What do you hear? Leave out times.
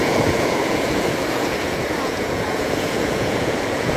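Sea surf breaking and washing over a stony shore: a steady rushing noise.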